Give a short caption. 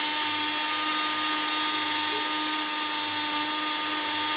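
Electric countertop blender running at speed, grinding milk with ice, soaked almonds and poppy seeds into sardai.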